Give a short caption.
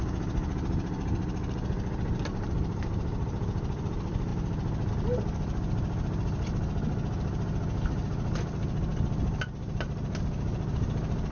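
Engine aboard a lift-net fishing boat running steadily, a constant low drone.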